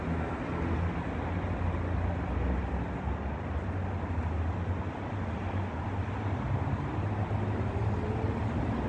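V3A-93 articulated tram pulling away from the stop: a steady low hum of its motors and running gear, with a faint whine rising near the end as it picks up speed.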